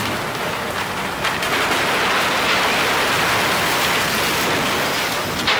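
A building section collapsing as an excavator pulls it down: a long crash of breaking masonry and falling debris. It swells from about a second in and is loudest in the middle, with sharp cracks near the start and just before the end.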